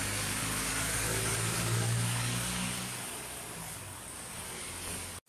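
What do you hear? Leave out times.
A motor vehicle passing by.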